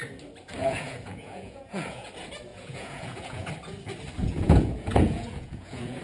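Bodies scuffling on a foam mat, with two heavy thuds about half a second apart near the end as the grapplers go down onto it, over background voices in the gym.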